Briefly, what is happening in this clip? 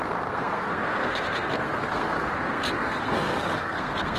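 Wind rushing over a model airplane's onboard camera in flight.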